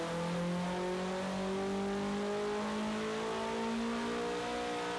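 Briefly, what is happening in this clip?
Turbocharged Nissan S13 Silvia engine with a straight-piped exhaust on a chassis dyno: it idles briefly.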